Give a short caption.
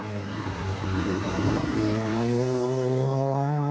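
Volkswagen Golf 7 GTI and Golf R turbocharged four-cylinder engines accelerating hard, one car after another.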